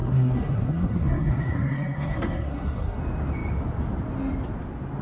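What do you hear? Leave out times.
R62A subway train running along a curved elevated steel structure: a steady rumble of wheels on rail.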